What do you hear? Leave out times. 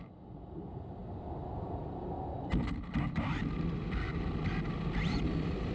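Onboard sound of a Traxxas Slash RC truck on a 3S battery running over rough ground: steady drivetrain, tyre and wind noise.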